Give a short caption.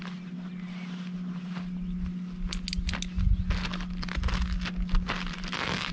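Plastic sack of garden soil crinkling and rustling as it is handled and emptied onto the ground.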